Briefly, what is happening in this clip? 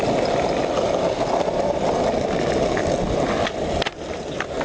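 Skateboard wheels rolling over rough asphalt with a steady grinding rumble.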